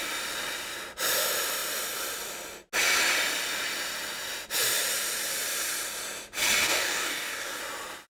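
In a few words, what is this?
breathing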